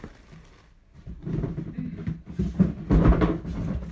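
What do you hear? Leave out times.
Cardboard box and plastic wrapping being handled during unpacking: after a quiet start, irregular rustling and crinkling with dull thumps as parts are moved and set down.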